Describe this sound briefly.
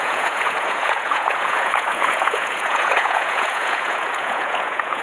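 Seawater washing and lapping against shore rocks, a steady wash of water noise.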